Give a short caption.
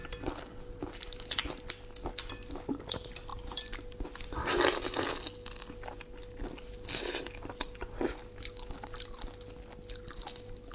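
A large prawn's shell being cracked and peeled apart by hand, with crackling and clicking, mixed with chewing and lip smacking.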